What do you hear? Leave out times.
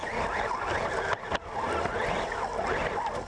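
Radio-controlled truck driving hard over rough dirt.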